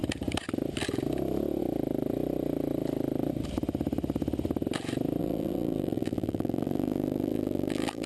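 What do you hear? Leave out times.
Trail motorcycle engine running steadily under load as the bike rides a rough single track, the note wavering with the throttle.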